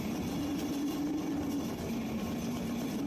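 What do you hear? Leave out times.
Loud, raw goregrind rehearsal recording: a dense wall of heavily distorted guitar and drums.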